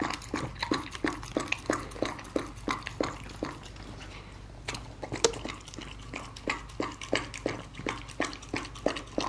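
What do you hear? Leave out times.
A dog eating chunky canned wet dog food from a ceramic bowl.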